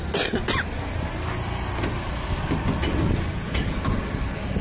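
Diesel dump truck engine idling with a steady low rumble. About half a second in there is a short cluster of sharp, loud noises.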